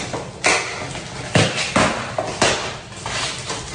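Cardboard shipping box being pulled open by hand: a series of sharp cracks and rustles as the sealed flaps are torn apart, with about five loud snaps.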